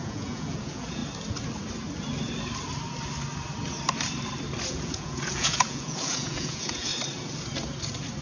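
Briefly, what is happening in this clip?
Indistinct background voices over steady outdoor ambience, with a few sharp clicks and crackles.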